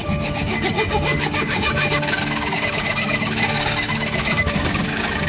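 Hacksaw cutting through an old soldering-iron tip clamped in a small bench vise: quick back-and-forth strokes of the blade on the metal rod, getting louder about half a second in.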